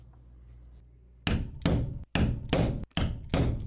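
Quick hammer blows, about seven in a steady rhythm of roughly two and a half a second, starting about one and a half seconds in: setting double-cap rivets in leather strapping.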